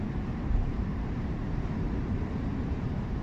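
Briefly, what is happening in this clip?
Intercity coach driving along a highway, heard from inside at the front: a steady low rumble of engine and tyre noise.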